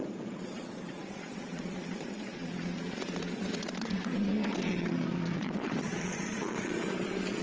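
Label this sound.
car cabin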